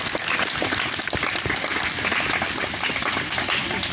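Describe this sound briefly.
Audience applauding, many hands clapping steadily and unevenly.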